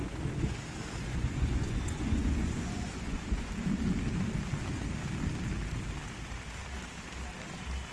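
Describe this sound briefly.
Heavy rain falling in a steady hiss.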